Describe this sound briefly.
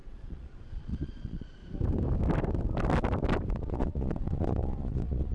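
Wind buffeting the microphone of a camera on a moving bicycle.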